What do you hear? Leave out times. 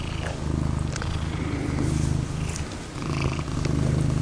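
Domestic cat purring steadily and close up: a continuous low purr with a couple of brief breaks.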